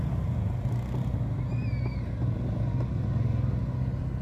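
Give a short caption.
Off-road vehicle engine idling with a steady low drone.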